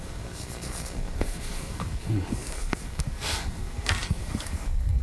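Dry-erase marker drawing short strokes on a whiteboard, with a few sharp clicks and light knocks among them.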